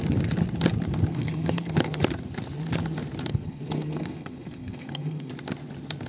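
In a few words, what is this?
footsteps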